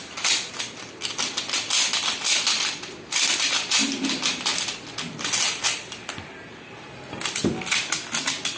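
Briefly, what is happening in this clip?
Plastic Rubik's-style speed cubes being twisted rapidly by hand: quick irregular runs of clicking and clacking as the layers turn, in bursts with brief pauses.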